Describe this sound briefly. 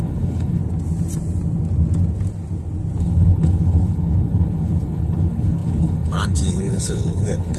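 Steady low rumble of a car's engine and tyres heard from inside the cabin while driving on a paved road.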